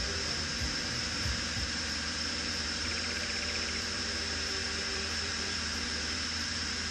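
DJI Mavic 2 Pro quadcopter's propellers buzzing steadily in flight, with a constant high whine over the buzz.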